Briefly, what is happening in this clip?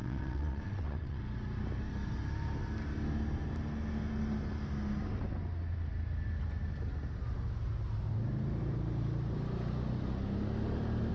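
Quad (ATV) engine running steadily while riding over rough ground.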